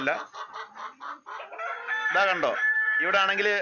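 Domestic rooster crowing once, about two seconds in, a pitched call of about a second ending on a held high note, between a man's spoken words.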